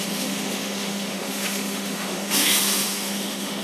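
Beaten egg frying on a hot tawa: a steady sizzle that swells briefly about two and a half seconds in, as bread slices are laid into the egg.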